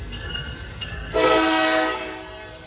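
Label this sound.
train horn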